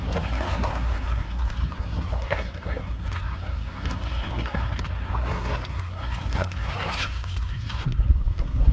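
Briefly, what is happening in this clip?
Gentle sea water lapping and trickling among the rocks at the shoreline.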